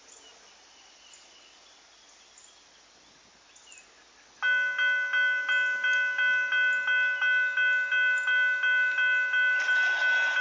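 Railroad grade crossing bell that starts suddenly about four and a half seconds in and rings at about three strikes a second, warning of the approaching freight train. Near the end a loud hissing noise joins it.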